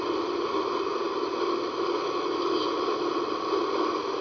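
Small single-engine plane's engine and propeller running steadily, heard from inside the cabin as the plane rolls along the runway. It comes through thin and hissy, as the playback of an old video recording.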